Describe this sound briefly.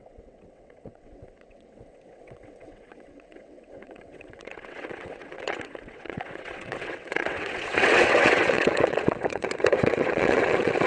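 Waterfall spray and falling water pelting a body-worn camera, a dense spattering rush.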